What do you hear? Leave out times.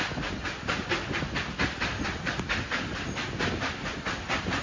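Steam locomotive 3801, a 4-6-2 Pacific, exhausting in a fast, even beat while working hard up a steep grade. It is heard from the train it is hauling, with steam hiss and wheel-on-rail noise underneath.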